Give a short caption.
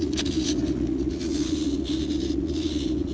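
A steady low hum in the background, with a few faint clicks and light scrapes of handling.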